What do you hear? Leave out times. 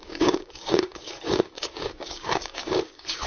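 A person biting and chewing hard blocks of ice.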